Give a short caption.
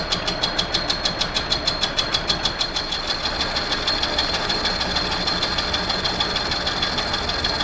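Victor lathe running, turning down an electric motor shaft built up with Eutalloy bronze-nickel spray weld, with the tool cutting the weld deposit. A steady machine sound with a fast, even pulse and a high whine.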